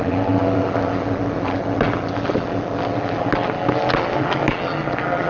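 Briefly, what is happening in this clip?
Television being smashed.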